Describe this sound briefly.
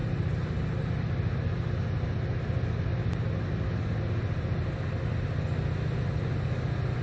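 Steady low rumble of a large towboat's diesel engines pushing a loaded barge tow upriver.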